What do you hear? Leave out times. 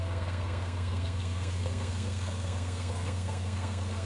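Large mining haul truck's diesel engine running steadily with a deep hum as its raised bed tips a load of rock over an edge, the rock sliding and spilling off under the engine noise.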